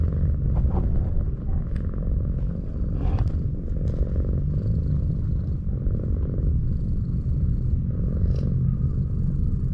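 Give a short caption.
Tortoiseshell cat purring steadily while being stroked on the head and chin.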